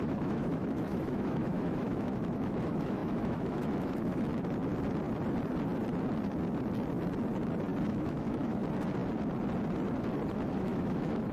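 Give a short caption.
Loud, steady wind rush on the microphone of a camera riding on a moving road vehicle, mixed with road noise.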